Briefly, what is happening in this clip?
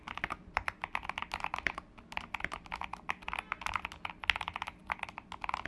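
Steady, fast typing on an Akko ACR67 acrylic-case mechanical keyboard with 67 g Zealios V2 tactile switches, lubed with 205g0 and filmed, on an FR4 plate with bubble wrap under the PCB and lubed, clipped stabilizers.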